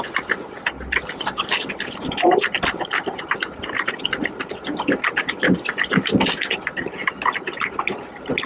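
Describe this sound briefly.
Crispy fried chicken breading crackling and crunching close to the microphone as the pieces are pulled apart and bitten, with chewing, in a dense, irregular run of sharp crackles.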